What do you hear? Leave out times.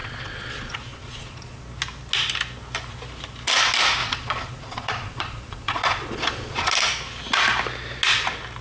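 Irregular metallic clicks and clacks, some in quick rattling clusters, as a Colt SP1 AR-15 is handled with its upper receiver opened and the buffer and buffer spring are worked out of the buffer tube by hand.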